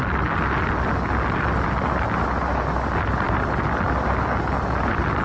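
Steady wind and road noise from a moving vehicle, with wind rushing over the microphone.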